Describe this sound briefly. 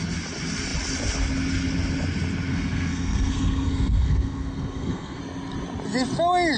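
A steady engine-like hum holding a constant pitch, over low rumbling noise, heard through a muffled, covered microphone.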